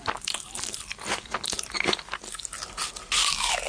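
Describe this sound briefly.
A person chewing crisp, juicy raw apple slices right at the microphones: irregular wet crunches and mouth smacks.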